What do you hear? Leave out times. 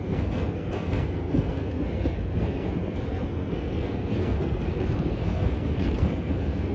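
R68 New York City subway car running, heard from on board: a steady rumble of wheels on rail with scattered clicks from the wheels passing over rail joints.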